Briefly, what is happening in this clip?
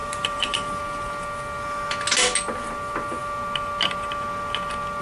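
Thiel Duplex 158 milling machine running with a steady whine.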